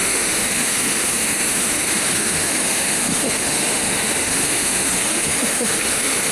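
Steady rush of a shallow stream running over a rock slab at the foot of a small waterfall. A few faint short clicks come near the end.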